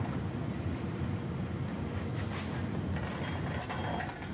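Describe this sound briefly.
Steady loud machine drone inside a C-17 Globemaster III cargo hold.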